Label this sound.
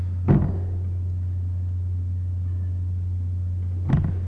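hand knocks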